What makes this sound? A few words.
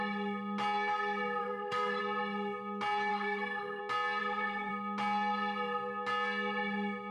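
church bell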